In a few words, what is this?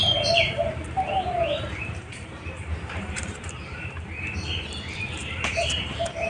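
bird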